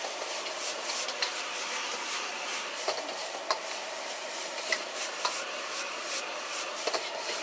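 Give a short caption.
Rice noodles sizzling in a wok as they are stir-fried, metal tongs and a metal ladle scraping and clinking against the pan in many short sharp knocks.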